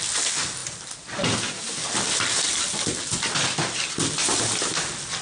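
A long-handled tool scraping against a ceiling, a rough hissing scrape broken by sharp knocks at irregular intervals about every second.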